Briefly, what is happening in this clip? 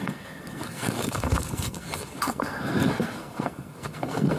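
Gloved hand handling wiring and plastic trim under a car seat: scattered clicks, taps and rustles at irregular intervals.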